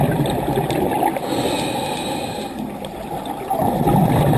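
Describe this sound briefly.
Scuba diver breathing through a regulator underwater.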